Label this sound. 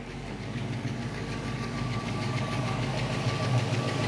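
car engine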